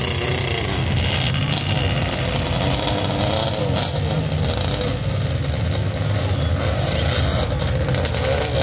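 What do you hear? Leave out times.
Sand drag racing: quad ATVs on paddle tires and a pickup truck running up a sand hill at full throttle, their engines revving and rising in pitch, over a steady rush of engine and tire noise.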